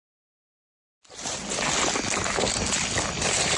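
Dead silence for just over a second, then rustling and crunching of leaves and brush with footsteps as someone moves through thick vegetation, with crackles from twigs and handling.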